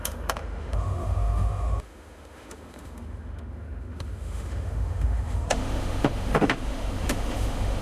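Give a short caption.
Truck running, heard from inside the cab: a steady low engine and road rumble.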